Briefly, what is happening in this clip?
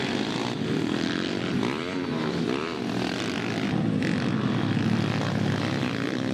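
Several pit bikes racing, their small engines overlapping and revving up and down, rising and falling in pitch as the riders accelerate and back off.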